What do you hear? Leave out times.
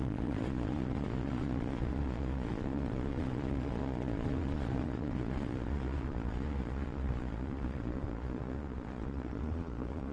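Harley-Davidson Dyna Super Glide Custom's air-cooled V-twin running steadily at highway cruising speed, with wind rushing over the microphone.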